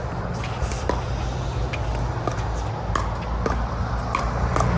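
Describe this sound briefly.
A pickleball doubles rally.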